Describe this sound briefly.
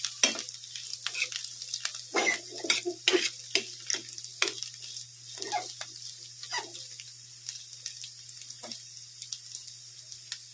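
Pork belly strips and onions sizzling in a stainless steel frying pan, stirred with a metal utensil. The utensil scrapes and knocks against the pan at irregular moments over a steady hiss of frying.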